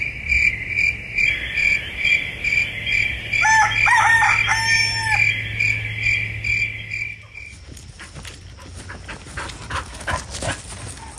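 A rooster crowing once, about three and a half seconds in, over a steady high insect chirping at about five pulses a second. Both stop abruptly about seven and a half seconds in, leaving faint outdoor sound.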